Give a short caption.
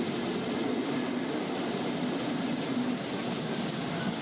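Class 60 diesel locomotive passing close at speed with a long train of hopper wagons.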